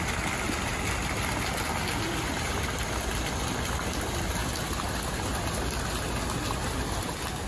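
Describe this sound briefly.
Fountain jets splashing steadily into a shallow pool, an even patter of falling water.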